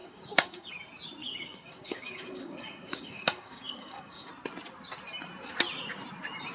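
Tennis balls struck by racquets and bouncing on a hard court during a rally: a series of sharp pops about a second apart, the loudest near the start. Birds chirp high in the background throughout.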